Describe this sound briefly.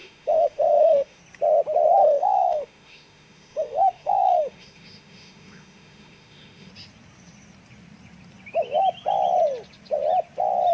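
Spotted dove cooing.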